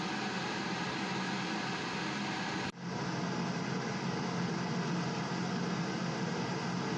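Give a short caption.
Homemade bucket vacuum cleaner running: its small exhaust-fan motor hums steadily with a rush of air as the hose sucks up sawdust.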